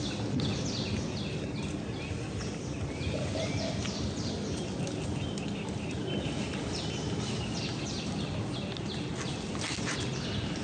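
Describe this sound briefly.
Outdoor ambience.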